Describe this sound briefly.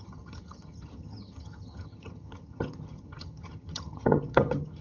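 Close-up eating sounds: a person chewing soft stewed eggplant and chicken in coconut milk, with wet smacks and clicks of the mouth at uneven intervals.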